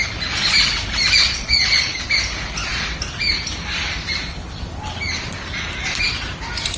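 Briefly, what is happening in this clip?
Many small birds chirping and chattering without a break.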